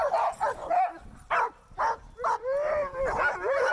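Sled dogs barking and yipping excitedly, short barks coming about twice a second, with a longer wavering yelp in the second half.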